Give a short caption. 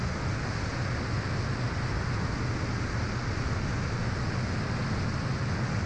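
Aeroprakt A22 light aircraft's engine and propeller running steadily, with a constant rush of air over the airframe. It stays at one even level throughout, with no change in power.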